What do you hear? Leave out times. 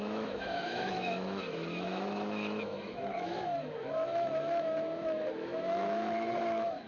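Nissan S15 Silvia's 2JZ-GTE turbocharged straight-six revving up and down hard through a drift, heard from inside the cabin.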